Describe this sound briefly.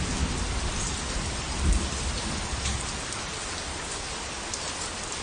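Heavy rain falling steadily.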